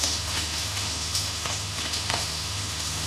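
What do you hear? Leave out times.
Coated prawns deep-frying in hot oil in a wok: a dense sizzle full of sharp pops and crackles.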